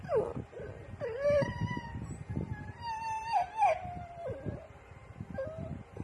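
Chihuahua howling in a few drawn-out, wavering calls, the longest around the middle lasting about a second and a half, with a short last call near the end.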